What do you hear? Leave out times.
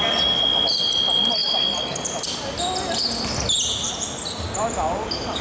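Basketball bouncing on a hardwood court in a large echoing sports hall, with sneaker squeaks and players calling out.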